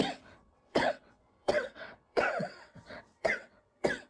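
A woman coughing repeatedly into a close microphone: a fit of about five short coughs, roughly one every second.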